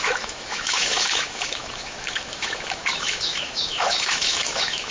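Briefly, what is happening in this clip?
Hands splashing and scooping in shallow muddy water, in scattered short splashes.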